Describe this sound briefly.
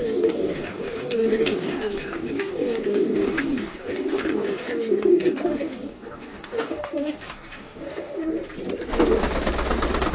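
A flock of pouter pigeons cooing, many low coos overlapping and wavering in pitch.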